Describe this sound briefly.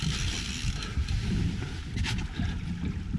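Wind buffeting the microphone and water moving against a boat's hull.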